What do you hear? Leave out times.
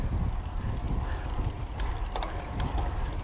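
Bicycle ridden at speed: a steady rumble of wind and road noise with a scatter of sharp clicks and rattles from the bike.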